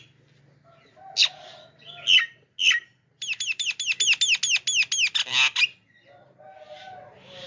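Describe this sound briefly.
Javan myna screaming.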